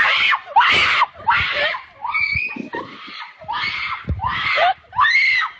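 A girl screaming in a string of about seven short, high-pitched shrieks, each about half a second long.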